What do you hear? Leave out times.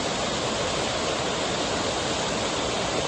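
Waterfall and its stream: water pouring and rushing steadily over rock ledges, an even rush with no change.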